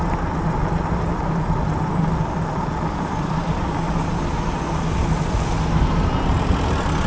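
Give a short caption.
Wind rumbling on the microphone and steady tyre road noise from a fat-tyred Himiway Zebra e-bike rolling along a tarmac road.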